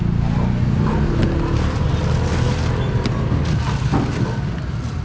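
A motor vehicle's engine running low and steady, growing slowly fainter, with a few light knocks.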